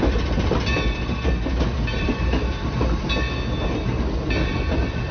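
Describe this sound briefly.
Steam locomotive No. 3025 rolling along the track, heard close from aboard the engine: a steady low rumble and wheel clatter.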